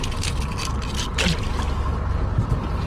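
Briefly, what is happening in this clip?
Water splashing and trickling at a boat's side over a steady low engine hum.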